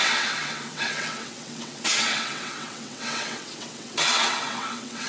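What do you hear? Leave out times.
A man breathing hard from exertion during resistance-band repetitions.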